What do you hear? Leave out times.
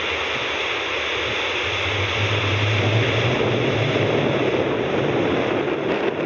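Steady rushing outdoor noise.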